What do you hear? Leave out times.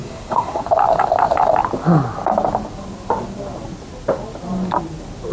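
Backgammon checkers and dice clicking on a wooden board.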